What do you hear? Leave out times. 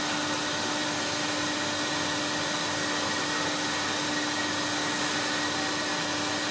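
Automatic submerged-arc light-pole welding machine running.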